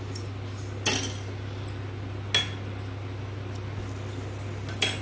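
Steel spoon clinking against a stainless steel plate and chutney bowl: four light clinks spread out, one with a brief ring, over a steady low hum.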